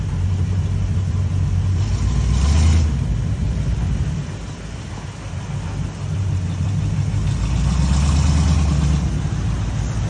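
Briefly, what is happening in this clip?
Off-road square-body wrecker's engine running as it crawls along a muddy trail.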